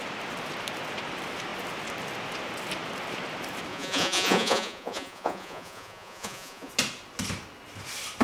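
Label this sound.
firewood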